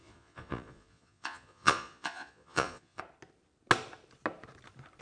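Clamps being levered off a plastic electrode steam humidifier cylinder with a screwdriver, each popping free with a sharp click or snap: about seven irregular clicks, the loudest in the middle.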